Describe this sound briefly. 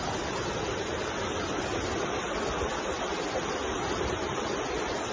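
Heavy rain and rushing floodwater making a steady, loud rushing noise.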